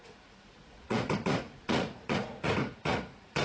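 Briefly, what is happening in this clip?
Kitchen utensils knocking and clattering.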